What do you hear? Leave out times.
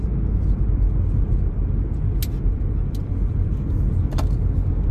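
Car being driven, heard from inside the cabin: a steady low rumble of road and engine noise, with a few light ticks.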